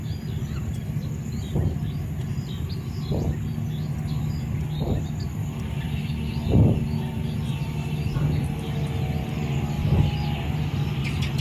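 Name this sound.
pliers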